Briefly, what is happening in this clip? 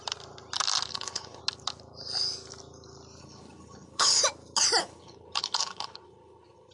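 Irregular clicks, rattles and scrapes of dry fish-feed pellets being scooped by hand and dropped into a plastic toy trolley.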